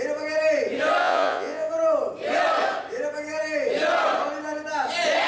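A large group of people shouting a rhythmic chant in unison, a group yell with loud, steady shouted syllables about two a second.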